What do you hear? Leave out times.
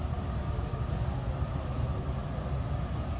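Steady roar of a gas-fired glory hole as glass on a blowpipe is reheated in its opening, a deep, even rush that does not change.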